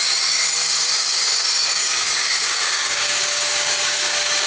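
Handheld electric tile cutter (angle-grinder type) grinding through a floor tile: a loud, steady, harsh high-pitched grinding of the blade in the tile.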